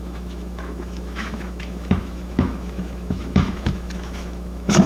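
Plastic batter-coating bowl (Flip n Fry) being flipped and handled on a countertop: a few short knocks of plastic against the counter, with the loudest pair near the end.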